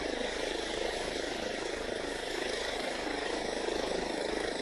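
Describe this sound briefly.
Ambulance helicopter running, a steady engine and rotor noise.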